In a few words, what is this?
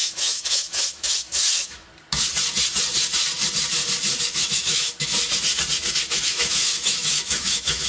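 scouring pad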